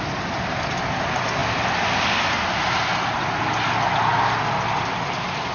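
Water running and trickling steadily through an aquaponics system's tanks and plumbing, swelling a little in the middle.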